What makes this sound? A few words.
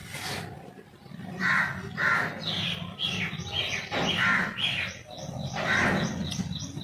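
bird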